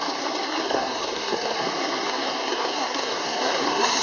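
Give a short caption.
A shingle mill's circular saw running steadily, driven by a small steam engine.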